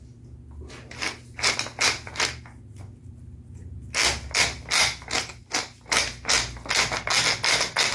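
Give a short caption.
Tall wooden pepper mill grinding pepper.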